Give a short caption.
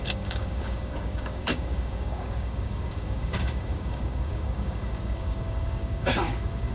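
Inside an AVE Series 103 high-speed train at speed: a steady low rumble from the running gear, with faint electric whines gliding slowly in pitch.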